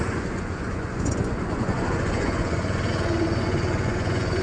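Auto-rickshaw engine running steadily, a dense low rumble with fast, even pulsing.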